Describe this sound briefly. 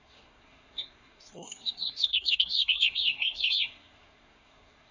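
A male house finch sings five long songs of quick, jumbled warbling notes, with short pauses between them.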